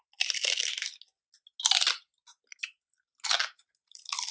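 Crunchy chewing of a mouthful of crispy fried pork, in about five separate crunching bursts.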